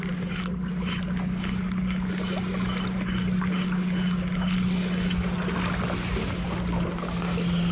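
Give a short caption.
A small fishing boat's motor running with a steady low hum that steps up slightly in pitch early on, over light water lapping and splashing against the hull as the boat moves slowly along.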